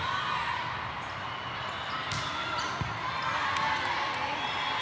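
Echoing din of a large sports hall during volleyball play: many overlapping voices, with the sharp smack of a volleyball being hit a little over two seconds in and a duller thump about a second later.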